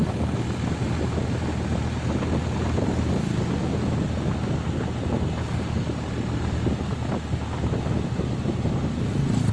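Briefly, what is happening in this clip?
Motorcycle engine running steadily while riding along a road, a constant low hum under the noise of travel.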